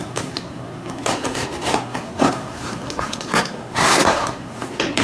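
Utility knife blade cutting along the taped seam of a small cardboard box, heard as a series of short scrapes and clicks. Cardboard flaps scrape and rustle as the box is opened, with a longer scraping stretch a little before four seconds in.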